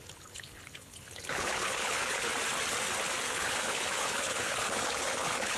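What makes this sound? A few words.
water flow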